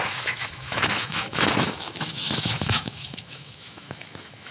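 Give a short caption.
Handling noise from fingers rubbing and knocking on the camera as it is fumbled.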